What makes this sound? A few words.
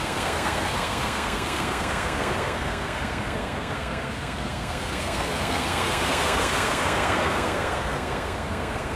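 waves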